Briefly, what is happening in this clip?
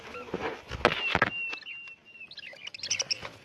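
Budgerigars chirping and warbling, with wavering whistled notes and bursts of fast chatter, amid scattered clicks and rustles in the cage.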